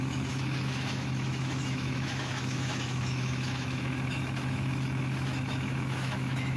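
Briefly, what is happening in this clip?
New Holland TT50B tractor's diesel engine running steadily, driving a PTO flail mulcher that shreds pruned vine canes.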